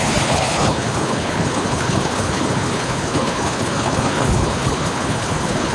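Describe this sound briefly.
Steady rush of running water.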